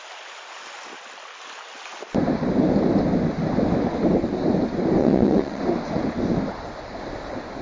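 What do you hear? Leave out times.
Small wind-driven waves washing on a gravel shore, a steady hiss.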